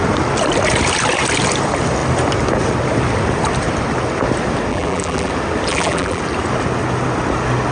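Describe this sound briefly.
Steady rush of a shallow, rocky river flowing.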